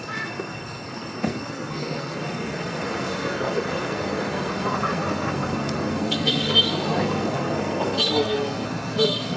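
Steady outdoor background of traffic hum and distant voices, growing a little louder, with three short high toots in the second half.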